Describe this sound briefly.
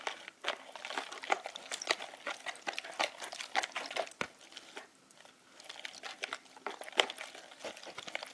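A hand stirring a runny mix of white glue and borax solution in a plastic bowl.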